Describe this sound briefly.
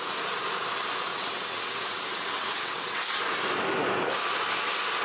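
Laguna FC fiber laser cutting stainless steel sheet: a steady hiss of the cutting head's assist gas jet through the cut, with a few brief bursts along the way.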